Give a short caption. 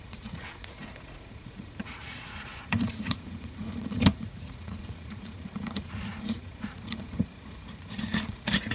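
Small metal clicks and scrapes from a Ballester Molina .45 ACP pistol being field-stripped: the barrel bushing is turned and the recoil spring plug and spring are eased out of the slide under tension. Scattered single clicks.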